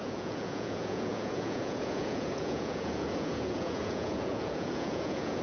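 Loud, steady rush of river water spilling over a low-head dam and churning downstream in white water.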